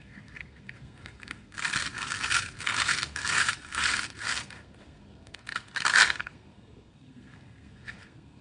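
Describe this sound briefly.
Plastic toy strawberry halves being rubbed together and pulled apart.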